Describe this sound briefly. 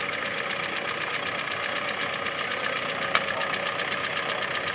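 Grey Ferguson tractor engine running steadily under load as it pulls a plough, with a fast, even pulse.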